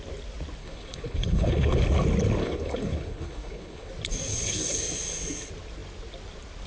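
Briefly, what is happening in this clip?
Scuba diver breathing underwater through a regulator.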